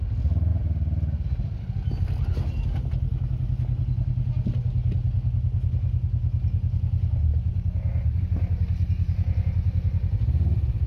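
Polaris RZR side-by-side's engine running low and steady with a fast, even throb as it crawls over rock ledges, with a few light knocks.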